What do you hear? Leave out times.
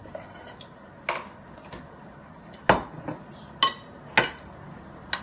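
A metal spoon clinking and scraping against a plate while scooping up food: about fifteen irregular sharp clinks, several ringing briefly.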